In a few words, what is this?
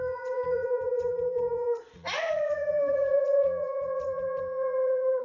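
human voice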